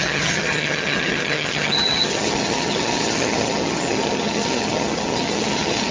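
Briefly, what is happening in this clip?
Tractor diesel engine started with the key.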